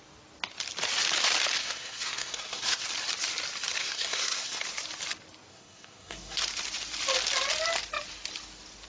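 Heap of newspapers rustling and crinkling as something moves in it, in two stretches. Near the end a black cat hidden in the pile meows briefly.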